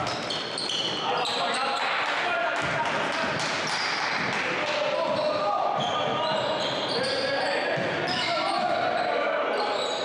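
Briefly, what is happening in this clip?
Live basketball game sounds in a gym: a ball bouncing on the hardwood court, repeated sharp impacts from play, and players' and spectators' voices calling out, all echoing in the hall.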